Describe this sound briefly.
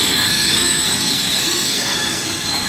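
Semi-automatic can welding machine running.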